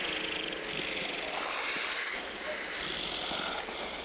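Newfoundland dog breathing right at the microphone, a steady rough breath with a louder breath or sniff about one and a half seconds in.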